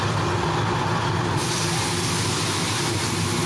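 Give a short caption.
Kominato Railway KiHa 200 diesel railcar idling at the platform: a steady low engine rumble.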